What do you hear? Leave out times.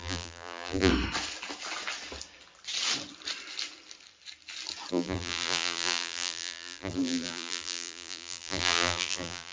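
Plastic bubble wrap crinkling and tearing in irregular handfuls as a glass beer bottle is unwrapped from it.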